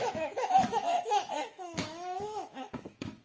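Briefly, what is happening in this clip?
A baby laughing and squealing in many short, high rising-and-falling bursts. A few sharp knocks are mixed in.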